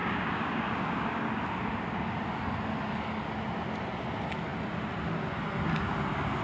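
Steady street traffic noise with a diesel engine running at an even low pitch.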